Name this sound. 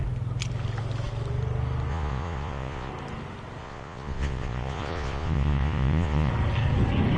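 wind noise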